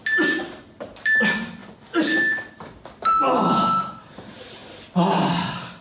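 A man breathing hard and out of breath from exercise: five loud, gasping exhales about a second apart, some with a groan in them. The longest comes about three seconds in.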